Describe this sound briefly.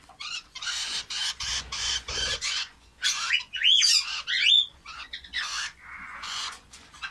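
Lovebird chicks giving rapid, squeaky begging calls, almost without a break, while being hand-fed formula from a syringe.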